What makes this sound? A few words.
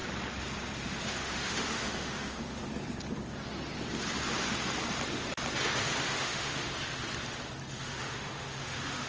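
waves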